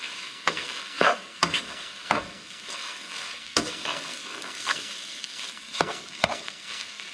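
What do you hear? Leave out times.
Shredded chicken and potato filling sizzling in a frying pan while it is stirred.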